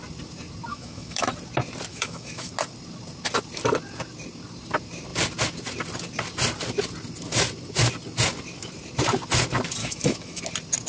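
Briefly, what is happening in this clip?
Scattered light clicks and clinks of kitchen utensils against an aluminium cooking pot.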